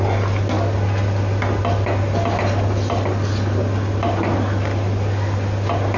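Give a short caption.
A spoon stirring thick milk-and-grated-carrot kheer in a stainless steel pot, scraping and knocking against the pot's sides and bottom in irregular clinks. A steady low hum runs underneath.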